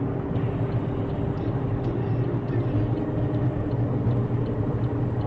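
Steady engine drone and road noise inside the cabin of a loud, high-mileage car while driving.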